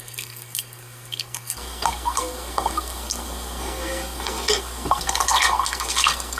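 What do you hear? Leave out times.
Beef bone broth pouring and dripping from a stainless steel mixing bowl into plastic containers, with scattered small clicks and clinks.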